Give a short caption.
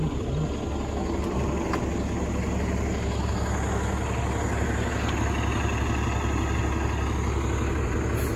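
A 2015 Nova LFS city bus pulls away from a stop.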